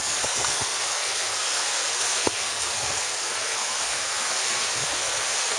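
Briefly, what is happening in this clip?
Ocean surf washing ashore as a steady, even hiss.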